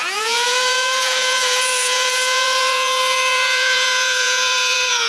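Electric cutting tool with a cutting blade, its motor spinning up to speed with a rising whine, running steadily at a high pitch, then winding down near the end.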